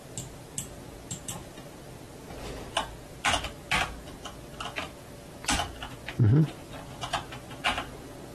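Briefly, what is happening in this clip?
Keystrokes on a backlit mechanical computer keyboard, typed in short irregular runs with pauses between them.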